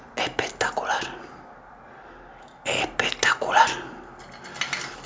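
Red cocktail being strained from a metal shaker into a glass of ice, a faint steady trickle, under two short bursts of soft, whispered speech.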